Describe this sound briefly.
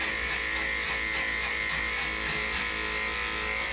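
Electric dog grooming clippers fitted with a #5 blade running steadily, a continuous motor hum, as they shave through a dog's thick, slightly matted coat.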